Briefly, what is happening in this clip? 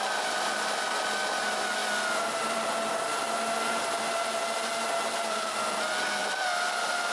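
FPV quadcopter's brushless motors and propellers whining steadily.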